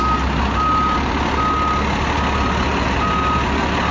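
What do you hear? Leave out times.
Seagrave fire engine's diesel running steadily.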